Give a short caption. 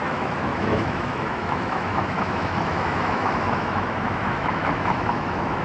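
Steady city road traffic: cars and vans running along a multi-lane road, heard as a continuous hum with slight swells as vehicles pass.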